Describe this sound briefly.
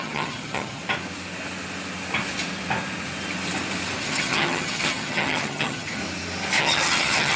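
Excavator demolishing a masonry building: its diesel engine runs steadily under irregular cracks, knocks and crashes of breaking walls and falling rubble.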